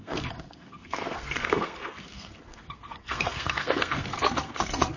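Splashing and clattering as a hooked bass is brought to the side of a small boat and landed, in three bursts.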